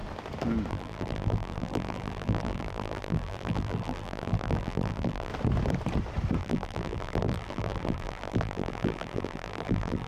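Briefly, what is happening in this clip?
Heavy rain falling, a dense patter of many sharp drop taps over a low, gusting rumble of wind.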